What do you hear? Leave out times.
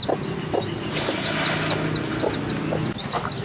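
Two-day-old chicks peeping in many short, high chirps.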